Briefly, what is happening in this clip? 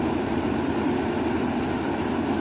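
Corn combine harvester's diesel engine running steadily at working speed.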